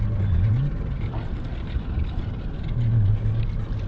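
Small boat's outboard motor running at low revs, a low hum that wavers slightly in pitch.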